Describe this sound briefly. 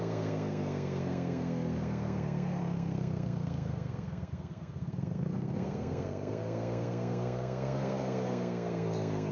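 Honda Vario 150 scooter's single-cylinder engine revved up and down through a freshly fitted SKR aftermarket racing exhaust, rear wheel spinning free on the centre stand. There are several long rises and falls in pitch.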